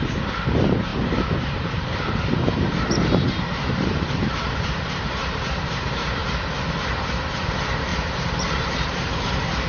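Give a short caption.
Norfolk Southern GE AC44C6M diesel locomotive hauling a rock ballast train: engine running and wheels rolling on the rails, growing steadily louder as it draws near and passes.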